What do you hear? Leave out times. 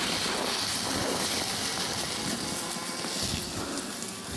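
Crackling crunch of footsteps and a pulled sled on packed snow.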